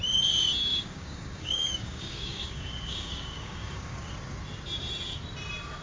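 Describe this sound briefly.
A traffic whistle blown in several high blasts.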